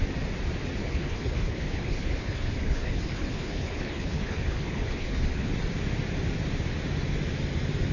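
Steady, even rushing noise of the outdoor background, with no distinct event standing out.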